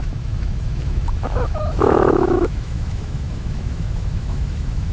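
Young platypuses in their nesting burrow, picked up by a microphone inside the chamber: a steady low rumble with a few short squeaks, and a brief louder noise about two seconds in.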